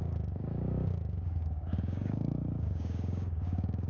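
Honda Grom's small single-cylinder engine revving up and easing off several times as the rider tries to lift a wheelie on a snowy road; the front wheel does not come up.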